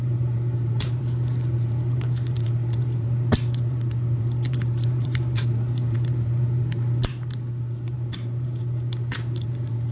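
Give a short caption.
Lock pick ticking and scraping against the pins inside an American 1100 padlock held under tension, a pin-tumbler lock with serrated and spool pins.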